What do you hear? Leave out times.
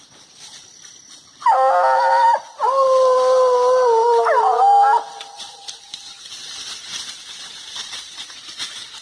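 Scent hound baying close by.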